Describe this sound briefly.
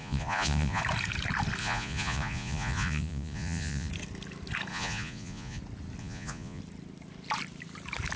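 Water sloshing and splashing in irregular bursts, with trickling between them.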